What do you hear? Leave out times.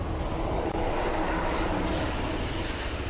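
Single-cylinder Hero Xpulse 200 4V motorcycle being ridden.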